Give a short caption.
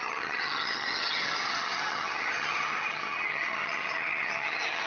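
Steady outdoor background hiss with faint, high chirps from ducklings preening.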